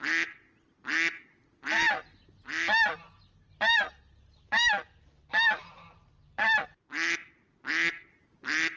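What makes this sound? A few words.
duck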